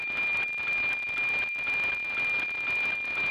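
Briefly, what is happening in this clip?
NOAA-19 weather satellite's APT image signal on 137.100 MHz, FM-demodulated by an SDR receiver: a steady high-pitched tone over radio hiss, pulsing in a quick, even rhythm as each line of the picture is sent.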